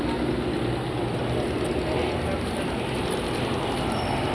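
A bus's diesel engine idling close by: a steady low drone.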